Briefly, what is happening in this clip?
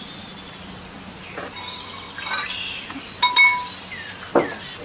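A silicone whisk beats eggs in a glass bowl with quick soft taps and swishes.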